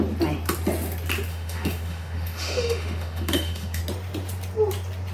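Utensils clinking and knocking against dishes and pots in scattered, irregular clicks over a steady low hum.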